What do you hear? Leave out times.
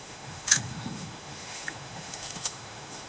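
Mopane twigs snapping and cracking as an African elephant strips them from a branch with her trunk.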